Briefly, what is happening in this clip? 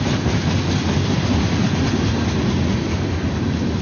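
Freight train cars, covered hoppers and flatcars, rolling past close by: a steady rumble of steel wheels on rail with clickety-clack over the rail joints.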